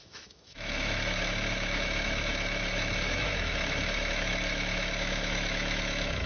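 A vehicle engine idling steadily. It comes in abruptly about half a second in and fades out near the end.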